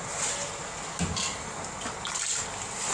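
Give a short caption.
Hand stirring soaked rice into water in a large metal pot: a few short splashes and sloshes.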